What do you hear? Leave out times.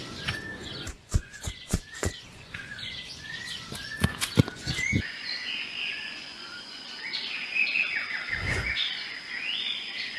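Forest birds chirping and singing.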